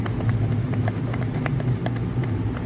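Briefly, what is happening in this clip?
Steady low machine hum, with faint irregular clicks of a hand screwdriver turning a screw into the metal seal-retaining tab on an oxygen concentrator's compressor head.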